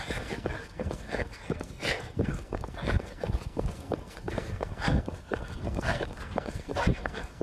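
Running footsteps on asphalt in a quick steady beat, with hard breathing in loud breaths about once a second.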